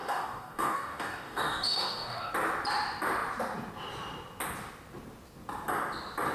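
Celluloid-style table tennis ball clicking off rubber paddles and the tabletop in a rally, about a dozen sharp hits at an irregular pace, each with a brief high ring and a little room echo.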